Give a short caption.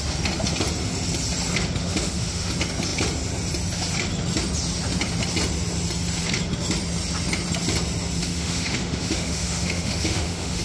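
Paper tray (octagonal box) forming machine running: a steady mechanical clatter of many small clicks over a low hum and a hiss.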